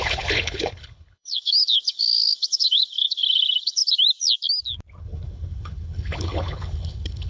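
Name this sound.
water splashing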